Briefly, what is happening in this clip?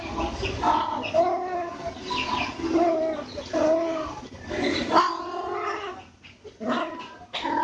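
Domestic cats caterwauling while mating: a run of drawn-out, wavering yowls, one after another.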